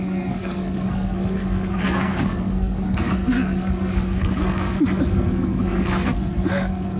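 Short bursts of scraping and rustling as a snowboarder shuffles her board and padded snow clothes in the snow, trying to push herself up. A steady low mechanical hum runs underneath.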